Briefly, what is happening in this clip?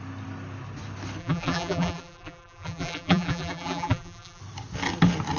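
Wooden rolling pin rolling and knocking on a wooden chakla board as a stuffed paratha is rolled out.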